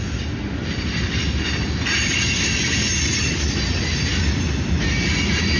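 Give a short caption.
Freight cars of a long mixed freight train rolling past on a curve: a steady low rumble of wheels on rail with high-pitched wheel flange squeal.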